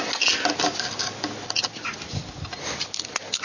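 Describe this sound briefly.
Scattered light metallic clicks and scratches as brass jet plugs and adjustment screws are worked loose by hand and screwdriver from a Citroën U23 truck's carburetor body.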